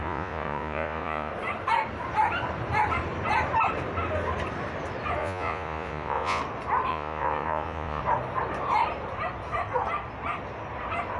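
Brindle dog yipping and whining over and over in short, high calls, worked up at the sight of a cat.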